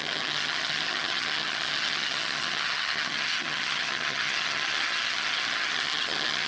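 Aerial fireworks giving a steady, dense crackling hiss from falling sparkling stars, with a few soft low thumps underneath.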